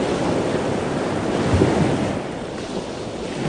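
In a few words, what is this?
ocean surf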